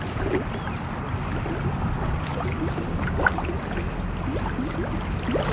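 Small irregular water plops and gurgles, many short rising blips a fraction of a second apart, over a low steady rumble.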